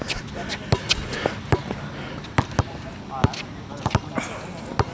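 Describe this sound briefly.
A basketball is being dribbled on an outdoor hard court: repeated sharp bounces, some in quick runs.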